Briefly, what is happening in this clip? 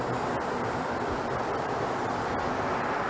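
Rubber-tyred Montreal Metro train approaching through the tunnel and pulling into the station.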